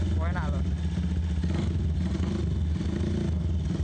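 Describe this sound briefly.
Honda Tiger's single-cylinder four-stroke engine idling steadily in neutral, loud and even with no revving.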